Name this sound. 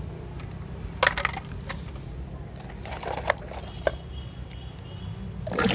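water splashing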